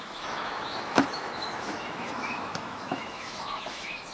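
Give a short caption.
Birds chirping over a quiet outdoor background.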